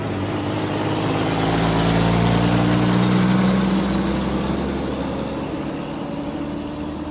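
Large truck driving past: its engine and tyre noise grow louder to a peak about two and a half seconds in, then fade away as it moves off.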